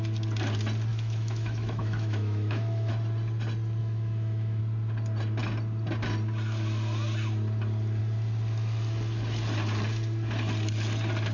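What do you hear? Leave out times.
Tigercat 855C harvester's diesel engine and hydraulics running with a steady low drone, heard from inside the cab. Frequent sharp cracks and snaps of wood and branches come as the LogMax 7000 head saws and processes hardwood stems.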